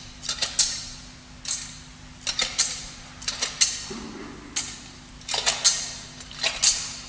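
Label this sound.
thurible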